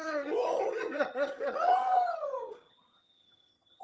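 Several young men laughing and crying out in disgust at a bad smell. Near the end of the outburst comes one long cry that rises and then falls, and the voices stop about three seconds in.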